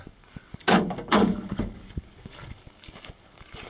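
Metal cab door of an old Soviet crane truck banging twice about a second in, followed by faint scattered clicks and shuffling as someone climbs out of the cab.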